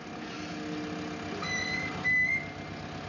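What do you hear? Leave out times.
Heavy vehicle engine running steadily.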